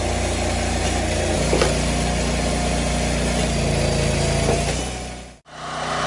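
Engine of a hydraulic horizontal log splitter running steadily as the ram drives a log through the splitting wedge, its hum growing heavier about a second in as the ram meets the log. The sound cuts out briefly near the end and another log splitter's engine comes in, louder.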